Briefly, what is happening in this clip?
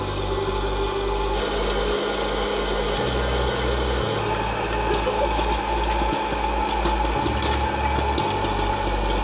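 Electric popcorn popper running.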